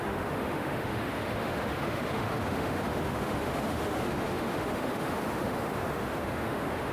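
Ocean surf breaking on a sandy beach and washing up the shore, a steady rush that swells a little a few seconds in.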